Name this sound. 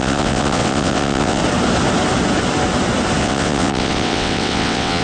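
waterfall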